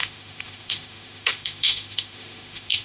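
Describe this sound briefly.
Light clicks and clatter of AA rechargeable batteries being handled and set into a clear plastic battery case, with a quick run of clicks.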